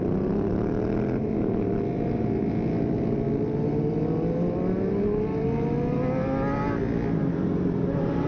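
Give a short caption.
Many sportbike engines running together in a large group ride, heard from on board a motorcycle. Several engine notes overlap and rise and fall as riders throttle on and off.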